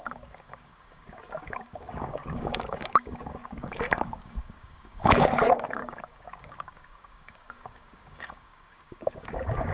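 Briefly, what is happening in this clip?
Seawater splashing and sloshing at the surface close to the camera as a swimmer moves through the water, in irregular bursts.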